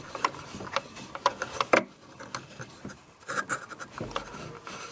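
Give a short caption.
Hands fitting a rubber drive belt onto the plastic pulleys of a CD changer's door mechanism: irregular rubbing, scraping and small clicks of fingers on the belt and parts.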